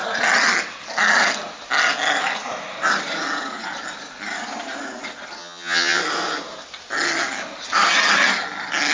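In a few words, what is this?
dog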